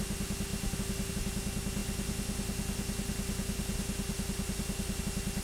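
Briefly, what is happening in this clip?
8mm film projector running: a steady, rapid, even mechanical clatter with a constant hum.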